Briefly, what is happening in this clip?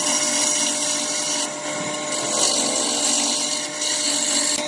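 Wood lathe running with a steady hum while a hand-held turning chisel cuts a long spinning wooden spindle, giving a rough scraping hiss of shavings that changes as the tool is pressed on and eased off.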